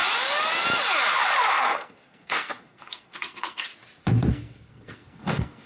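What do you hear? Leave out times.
Makita UC4030A electric chainsaw run briefly on the bench.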